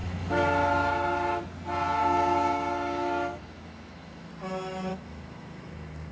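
A semi truck's air horn is blown three times, two long blasts and then a short one, sounding several notes at once. Under it runs the steady low rumble of diesel truck engines.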